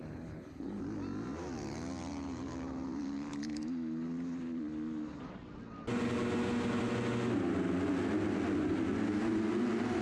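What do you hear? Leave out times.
Motocross bike engines revving up and down, heard from an onboard camera.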